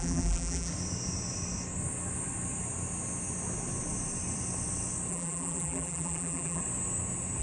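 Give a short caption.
Cicadas shrilling in a steady chorus.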